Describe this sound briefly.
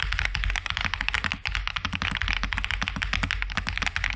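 Continuous, fast typing on a Royal Kludge RK M87 mechanical keyboard in its stock, unmodified form: a dense, unbroken run of keystroke clacks.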